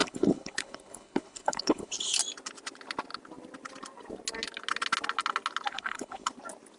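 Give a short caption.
Hand screwdriver backing out the mounting screws of an 8-inch subwoofer driver from its box: scattered small metallic clicks and scrapes.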